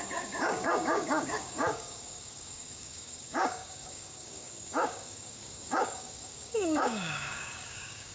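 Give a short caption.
A dog barking in irregular bursts of quick barks.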